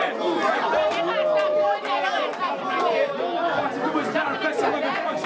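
Crowd chatter: many voices talking over one another, with a few sharp short sounds among them.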